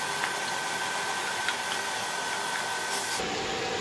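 Grated raw papaya frying in ghee in a pan on an induction cooktop: a steady hiss with a faint high whine. The hiss loses its top end about three seconds in.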